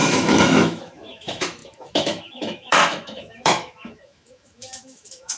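Crockery set down on a wooden table, then eggshells tapped against a dish and cracked and peeled by hand: a string of sharp clicks and knocks, the loudest about three seconds in, then fainter small ticks of shell.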